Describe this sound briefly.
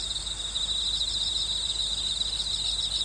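Night-time insects in the fields chirping as a steady, high, pulsing chorus, with a low steady rumble underneath.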